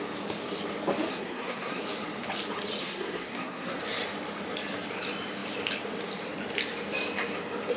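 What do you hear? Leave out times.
Close-up wet chewing and lip-smacking of a person eating rice and curry by hand, with soft squelches of fingers mixing food on a steel plate. Many short clicks come irregularly over a steady background hiss.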